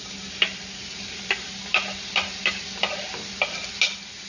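A kitchen knife scrapes and knocks chopped vegetables off a wooden cutting board into a frying pan of hot oil. It makes about eight sharp clicks, roughly two a second, over a faint sizzle.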